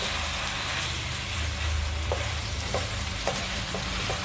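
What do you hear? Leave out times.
Shrimp and spice paste sizzling in hot oil in a frying pan, stir-fried, with a spatula scraping and clicking against the pan as they are turned.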